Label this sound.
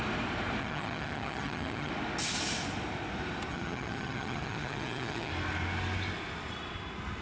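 truck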